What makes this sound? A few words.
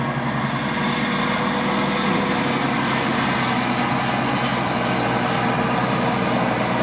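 tractor engine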